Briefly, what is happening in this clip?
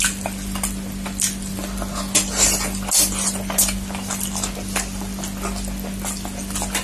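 Close-miked chewing and wet mouth smacks of someone eating beef curry and paratha by hand: irregular sharp clicks and smacks over a steady low hum.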